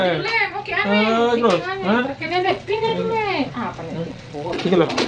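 A man's voice holding a sung note, then breaking into lively sung and laughing vocalising. Food frying in oil sizzles in a wok underneath.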